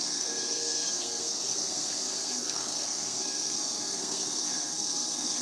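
Steady, high-pitched drone of an insect chorus from the surrounding trees, with faint voices under it.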